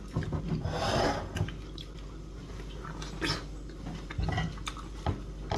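Eating sounds of a person biting, sucking and chewing soft mango flesh: wet mouth noises with one longer slurp about a second in and scattered lip and tongue clicks.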